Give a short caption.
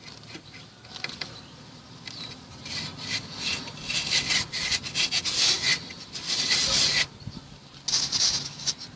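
Irregular rubbing and scraping of a hand and fingers against the dusty steel suspension arm of a VAZ-2101/2107.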